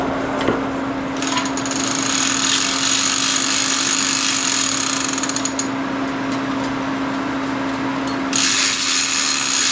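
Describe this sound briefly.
Hand-chain hoist being hauled to lift a heavy angle plate: the chain rattles and clicks through the hoist in three long spells. A steady hum runs underneath.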